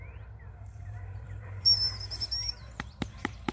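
Wild songbirds chirping faintly with short rising calls. About halfway through there is a brief loud knock and a high thin whistled note lasting under a second, and a few sharp clicks follow near the end.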